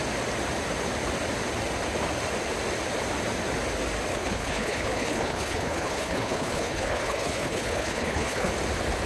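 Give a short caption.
Steady rush of flowing stream water.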